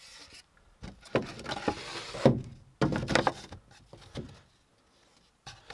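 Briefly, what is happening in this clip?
Thin wooden boards being handled and test-fitted: wood knocking and rubbing on wood in three spells of clatter.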